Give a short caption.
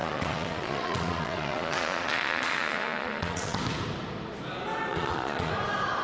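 Indistinct voices of players echoing in a large sports hall, with irregular thuds of a volleyball bouncing on the floor.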